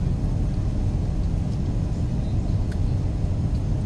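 Steady low rumble of an Airbus A350-941 passenger cabin on final approach with the landing gear down: engine and airflow noise heard from a window seat.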